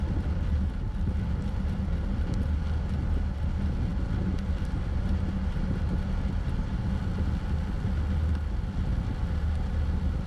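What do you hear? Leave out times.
Steady low rumble of wind buffeting a bike-mounted GoPro's microphone while riding, mixed with bicycle tyres rolling on asphalt.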